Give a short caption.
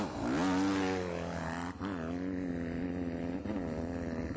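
Dirt-bike engines.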